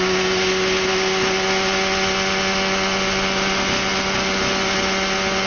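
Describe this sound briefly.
Mosquito ultralight helicopter's MZ202 two-stroke twin engine and rotor running steadily at high rpm.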